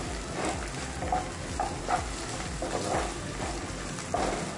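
Thin-cut potato strips sizzling in hot oil in a kadai, stirred with a wooden spatula that scrapes and knocks against the pan about twice a second.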